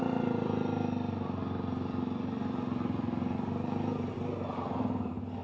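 Motorcycle engine running steadily.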